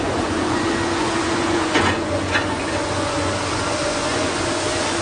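Komatsu PC200-8 excavator's diesel engine running close by with a steady rumble and a held tone, broken by a few sharp clinks about half a second, one and a half and two seconds in.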